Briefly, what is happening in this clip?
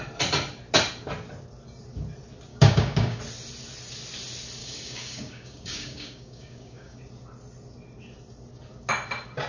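Dishes and cutlery clattering and clinking in a kitchen sink.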